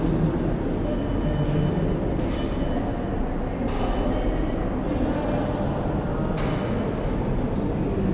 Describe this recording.
great long corridor halls of the ITU architecture building